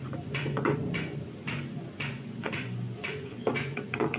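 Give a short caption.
Side-cutting pliers snipping and working at component leads on a washing-machine control circuit board: a run of small irregular clicks with several louder snaps. A low steady hum runs underneath.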